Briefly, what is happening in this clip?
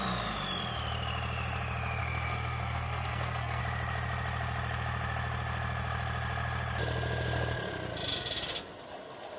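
2001 Dodge Ram's 5.9-litre 24-valve Cummins turbo-diesel straight-six idling through a straight pipe with the muffler removed.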